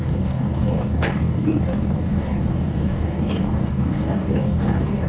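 A steady low hum, even in level throughout.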